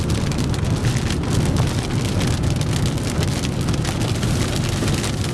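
Rain striking a moving vehicle's windshield and roof as a dense patter of small ticks, over the steady low rumble of the vehicle driving.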